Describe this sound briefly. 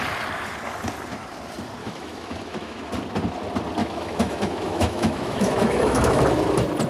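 Wheeled summer bobsleigh rolling down a metal rail track.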